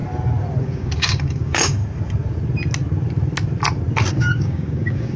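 Scattered sharp clicks and taps of a spark plug wrench and rubber plug cap being worked onto a Honda Supra's spark plug, the loudest click a little under two seconds in, over a faint steady low hum.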